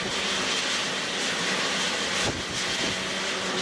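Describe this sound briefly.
Boeing 777-200LR's General Electric GE90 turbofan engines running at taxi idle as the airliner rolls slowly onto its stand: a steady jet whine with a high-pitched tone over a broad rush.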